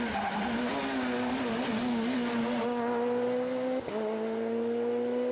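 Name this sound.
rally car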